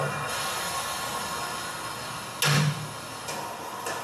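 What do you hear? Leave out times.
A film's soundtrack playing over classroom loudspeakers.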